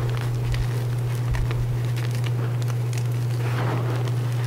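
Hands raking and squeezing crushed, reformed gym chalk, the hard glassy grit crunching and crackling in many small clicks, with a fuller grainy crunch about three and a half seconds in as a handful is pressed together. A steady low hum sits underneath.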